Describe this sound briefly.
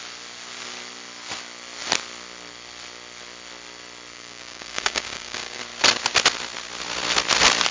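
Crackling radio static in the FPV video receiver's audio, over a steady low hum.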